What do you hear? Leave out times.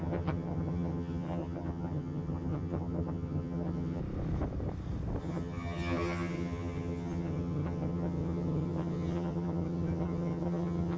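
Honda CBR150 motorcycle engine running steadily under way, its pitch shifting now and then with speed, under heavy wind buffeting on the microphone.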